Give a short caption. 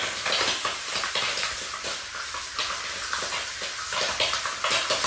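Kitchen clatter: utensils, pots and dishes knocking again and again at an uneven pace, over a steady hiss.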